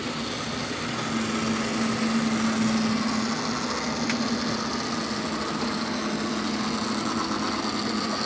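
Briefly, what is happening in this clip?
Model railway locomotive, a model Class 60 diesel, running along the track hauling empty stone hoppers: a steady small electric motor whirr with a low hum.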